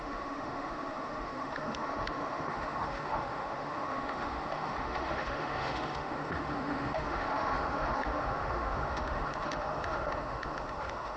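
Steady car running noise heard from inside the cabin while driving slowly, engine and tyres, with scattered small clicks and rattles.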